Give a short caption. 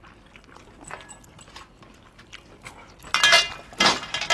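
Eating by hand from a stainless steel plate: fingers and metal rings scrape and clink against the plate while scooping food, with chewing between.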